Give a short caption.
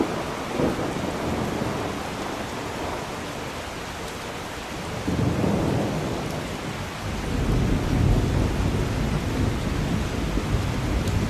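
Steady heavy rain with several rolls of thunder.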